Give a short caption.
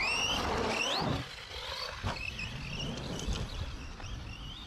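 Brushless electric motor of a radio-controlled off-road truck whining as it is throttled up and down, over and over. There are a few sharp knocks.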